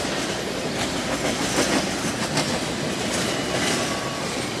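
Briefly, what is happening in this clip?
Norfolk Southern freight train rolling past at speed: a steady loud rumble of steel wheels on rail, with high-pitched wheel squeal coming and going as the cars take the curve through the crossing, thinning out later on.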